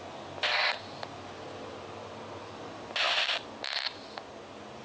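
Handheld airband scanner receivers, an ICOM IC-R5 and a Yaesu VR-120, giving three short bursts of static hiss as their squelch opens briefly while scanning the VHF air band. A faint steady hum and hiss lies between the bursts.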